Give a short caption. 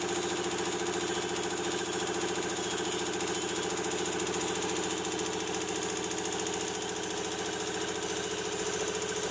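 Air-cooled high-pressure air compressor starting up and running steadily with a mechanical hum.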